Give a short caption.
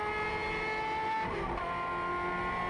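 A race car's engine heard from inside the cockpit, accelerating hard and climbing in pitch.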